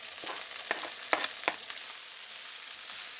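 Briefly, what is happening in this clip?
Breaded chicken breasts and freshly added minced garlic frying in hot oil in a pan, a steady sizzle.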